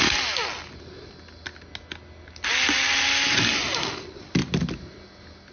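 Cordless screwdriver running in two short bursts, each about a second and a half, driving out small Phillips screws from a carving knife's plastic housing; the motor's whine drops in pitch as each burst winds down. A few light clicks and knocks follow as the housing parts are handled.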